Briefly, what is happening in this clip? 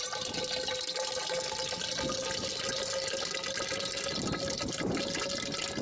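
Cooking oil poured from plastic bottles into a tall square steel-tube quench tank: a steady splashing pour with a hollow ringing tone that slowly rises in pitch as the tube fills. The pour stops and starts a few times.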